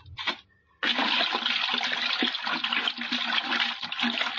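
Water sloshing and churning as a hand stirs insecticide into water in a bucket, making the soaking solution for yam minisets; it starts abruptly about a second in and goes on steadily.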